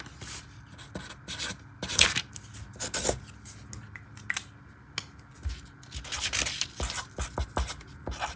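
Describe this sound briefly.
Felt-tip marker writing on lined notebook paper: many short, irregular pen strokes with a few brief pauses between words.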